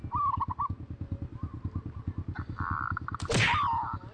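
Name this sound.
motorcycle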